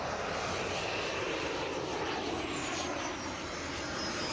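Radio-controlled model jet's kerosene-burning turbine engine running at speed in a low pass, a rushing noise with a high whine that slides steadily down in pitch as the jet goes by.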